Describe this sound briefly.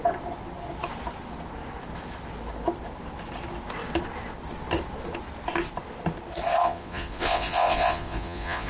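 Hand tools working wood.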